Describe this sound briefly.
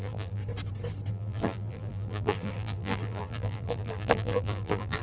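Chef's knife chopping pointed cabbage on a bamboo cutting board: irregular sharp knocks of the blade through the crisp leaves onto the wood, over a steady low hum.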